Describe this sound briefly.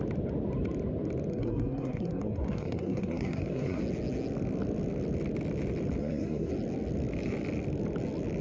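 Steady low rumble of wind on the microphone, with a few faint clicks.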